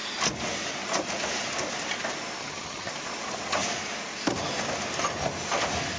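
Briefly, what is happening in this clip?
Automizer automated side-loader garbage truck at work: its engine runs and revs while the hydraulic arm lifts, empties and sets down wheeled trash carts. Repeated bangs and clunks of the carts run through the engine noise.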